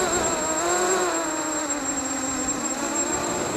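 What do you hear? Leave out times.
The brushless motors and propellers of a ZMR250 racing quadcopter whine in flight, their pitch swooping up and down again and again with the throttle, heard from a camera mounted on the quad. A steady high-pitched tone runs underneath.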